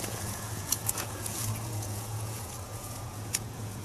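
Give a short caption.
Hands setting a steel foothold trap in dry grass: rustling and handling noise with scattered sharp clicks.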